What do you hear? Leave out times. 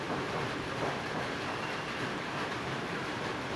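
Light rain falling on the surrounding roofs: a steady hiss with a few faint taps of drops.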